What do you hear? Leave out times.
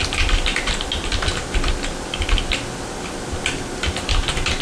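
Computer keyboard being typed on: quick, unevenly spaced keystrokes in runs with short pauses, over a faint steady low hum.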